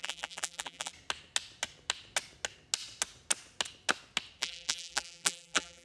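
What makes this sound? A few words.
knife carving wood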